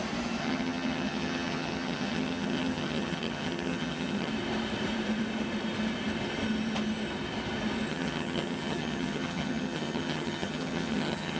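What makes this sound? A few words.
train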